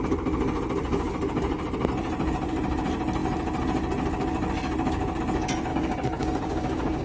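Tractor engine running steadily at a low, even speed, powering a tractor-mounted boring rig. A few sharp clicks sound about five and a half seconds in.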